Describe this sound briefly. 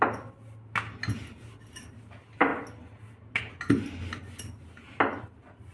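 Wooden rolling pin rolling out puri dough on a granite counter.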